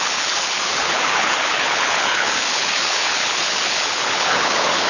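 Creek water rushing and splashing over rock ledges in small cascades: a steady, even rush.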